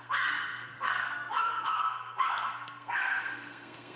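Small dog barking repeatedly in high-pitched yips, about one bark a second.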